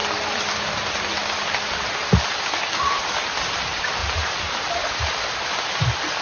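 Steady rain falling, an even hiss of drops on wet ground and foliage, with a few short dull low thumps, the loudest about two seconds in.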